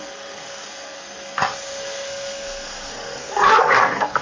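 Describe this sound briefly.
Vacuum cleaner running with a steady hum and whine while an American Staffordshire Terrier barks at it in short sharp bursts.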